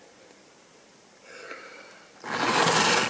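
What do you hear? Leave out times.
Model railway diesel locomotive's small electric motor whirring.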